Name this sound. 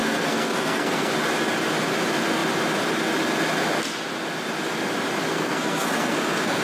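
rubber mixer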